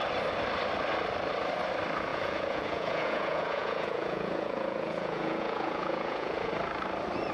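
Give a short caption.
Air ambulance helicopter, a twin-turbine Eurocopter EC135, running loud and steady: the thrum of the rotor blades and the whine of the turbines as it hovers and climbs away.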